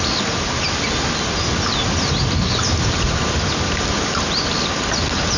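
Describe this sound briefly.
Small birds chirping on and off over a low, steady outdoor rumble.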